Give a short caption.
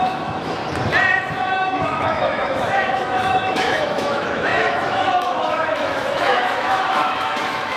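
Basketball game in a gymnasium, echoing.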